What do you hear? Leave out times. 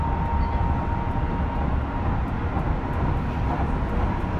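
JR Shikoku 8000 series limited express, with Toshiba GTO-VVVF drive, running at speed: a steady, loud rumble of wheels on rail, with a thin high whine that rises a little and comes and goes.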